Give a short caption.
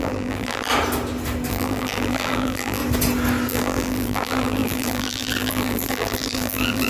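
Alexandrine parakeet clambering around a wire cage: irregular clicks and scrapes of beak and claws on the metal bars, with wing rustles, over a steady low hum.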